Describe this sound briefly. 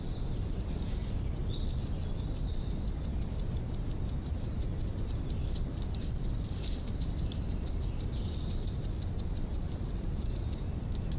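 Steady background hiss of a trail camera's microphone, with faint rapid high ticking and a few soft high chirps.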